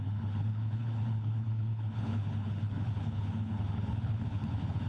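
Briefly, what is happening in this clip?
Grumman Ag Cat's Garrett TPE331-6 turboprop engine and propeller droning steadily at working power, heard inside the cockpit. A deep, steady hum dominates: the uncomfortable resonance this airplane produces.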